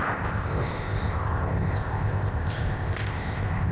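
Crickets chirping faintly and repeatedly in the background, with a single sharp click about three seconds in.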